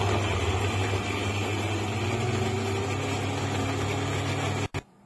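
Philips mixer grinder running steadily with a loud motor hum, grinding onion, dried red chillies and garlic into a paste. It stops abruptly about four and a half seconds in.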